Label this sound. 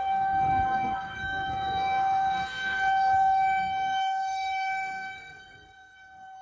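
siren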